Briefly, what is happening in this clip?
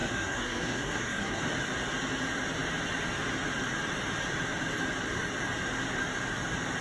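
Steady mechanical hum with a thin, high, steady whine from the RORO ferry's machinery as its wire-hung vehicle ramp is lowered onto the quay.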